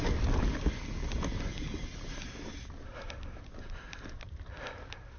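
Mountain bike rolling down a dirt trail: wind rushing over the camera microphone and tyres running on the dirt, with scattered clicks and rattles from the bike. It grows steadily quieter over the second half.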